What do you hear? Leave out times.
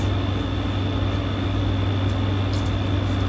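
Steady low room hum with a faint high whine, over which a rotary cutter rolls through ribbon in a few soft, brief swishes.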